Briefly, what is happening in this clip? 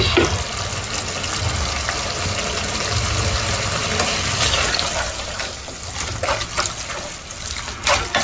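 A spoon stirring and scraping a pan of tomato gravy thinned with bottle-gourd water, with a faint sizzle underneath.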